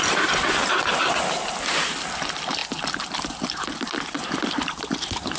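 Boykin spaniel panting and lapping water squirted from a handheld squeeze bottle: faint, irregular wet clicks and soft breaths.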